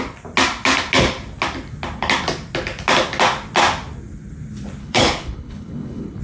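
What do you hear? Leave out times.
Light plastic taps and knocks of toddlers' straw cups and straws against plastic booster-seat trays: an irregular run of clicks.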